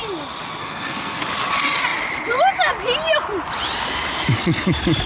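Electric motor and drivetrain of a Traxxas Slash 4WD radio-controlled short-course truck whining high as it drives over snow, with indistinct voices over it.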